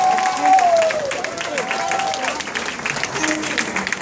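Audience clapping, with voices calling out over the applause; one long held call falls away about a second in.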